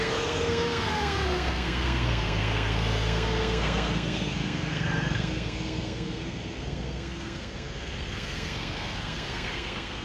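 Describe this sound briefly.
Road traffic noise.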